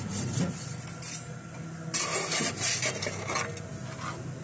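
Automatic meat slicer running with a faint steady hum. About two seconds in comes a stretch of quick metallic clattering and scraping as the blades cut through a fish fillet.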